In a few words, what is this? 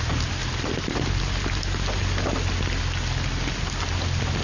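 rain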